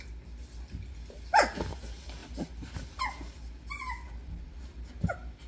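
Very young Doberman puppies, about two and a half weeks old, giving a handful of short, high cries that drop in pitch, about five in all, the loudest about one and a half seconds in.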